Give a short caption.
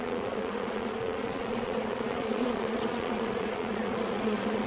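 Honeybees massed at a hive entrance, buzzing in a steady low hum.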